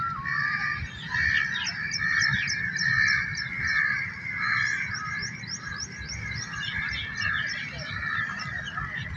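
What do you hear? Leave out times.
Outdoor birdsong: several birds chirping and calling, with many short high chirps in quick runs over a steady warbling chorus.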